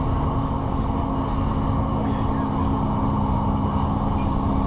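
Class 158 diesel multiple unit running at speed, heard from inside the carriage: a steady low engine drone over the rumble of wheels on the rails.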